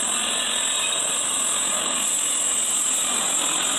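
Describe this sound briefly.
Mr. Sawmill Model 30 portable band sawmill running, its engine-driven blade cutting through a log as the saw head is pushed along by hand.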